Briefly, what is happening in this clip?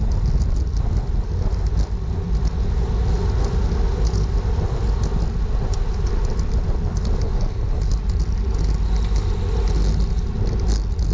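Heavy wind rush and buffeting on a GoPro's microphone carried on a racing bicycle at speed, with a steady light rattling and ticking from the bike and road running through it.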